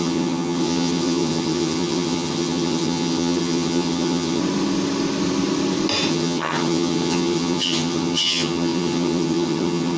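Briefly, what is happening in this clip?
Metal spatula knocking and scraping against a steel wok while stir-frying, in scattered sharp clanks and small clusters, over the steady hum of an induction cooktop. The last loud clank comes as the stainless steel lid is set on the wok.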